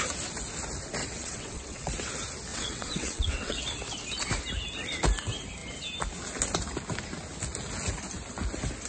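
A donkey's hooves and footsteps knocking and scuffing irregularly over rough, overgrown ground, with a few heavier thuds and rustling undergrowth. A bird chirps faintly in the middle.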